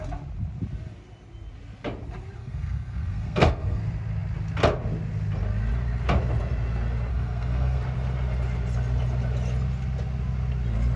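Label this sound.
construction machinery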